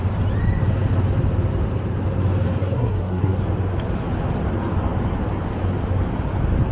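Outdoor city ambience: a steady low hum of distant traffic under an even wash of noise, with a faint high chirp about a second in.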